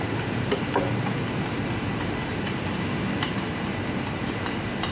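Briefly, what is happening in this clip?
Light metallic clicks and clinks as a metal plate is handled while serving satay.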